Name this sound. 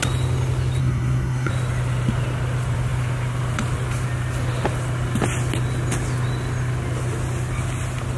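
golf shot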